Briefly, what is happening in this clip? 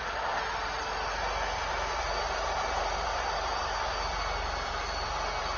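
Electric drill spinning a wire brush against a rusty old axe head held in a vise, scouring off the rust.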